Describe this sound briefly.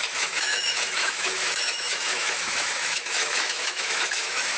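Hydraulic rock breaker on a Komatsu PC200 excavator hammering stone: a rapid, steady metallic chatter of blows.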